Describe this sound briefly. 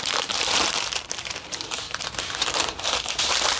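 Thin plastic packaging, the small bags of diamond-painting drills, crinkling and rustling as it is handled and opened. The crackle is continuous and uneven.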